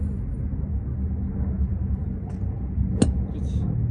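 Golf driver striking a ball once, a sharp crack about three seconds in, over a steady low rumble.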